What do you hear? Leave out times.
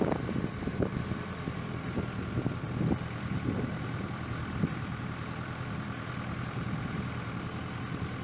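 Case 4-390 four-cylinder diesel engine of a 1992 Case 580 Super K backhoe running steadily while the front loader is worked, with a few sharp knocks scattered through.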